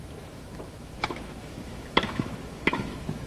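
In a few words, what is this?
applause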